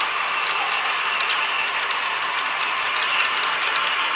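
Model railroad freight cars rolling past on the track: a steady rolling whir with many light, irregular clicks from the metal wheels over the rail joints.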